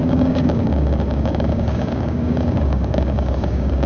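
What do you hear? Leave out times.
Detroit Diesel Series 60 diesel engine of a 2002 MCI D4000 coach running, heard from inside the bus with a heavy low rumble.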